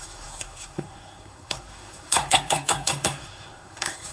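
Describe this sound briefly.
A metal spoon clinks and scrapes against a stainless steel pot as foam is skimmed off boiling chickpeas. There are three bursts of rapid taps.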